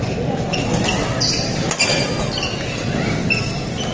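Badminton rally: a few sharp racket hits on the shuttlecock and short squeaks of court shoes on the floor, over the steady murmur of a large hall.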